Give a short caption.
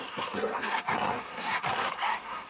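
Central Asian Shepherd dogs (alabai) growling and scuffling as they play-fight.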